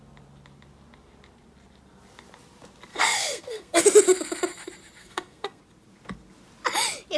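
A young child laughing in loud bursts of giggles, starting about two and a half seconds in and coming again near the end.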